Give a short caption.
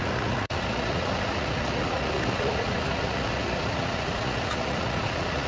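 Steady vehicle engine noise with a constant low hum, and faint voices now and then.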